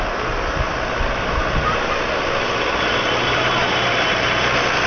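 Diesel tractor engines running as a procession of tractors drives past, growing louder toward the end.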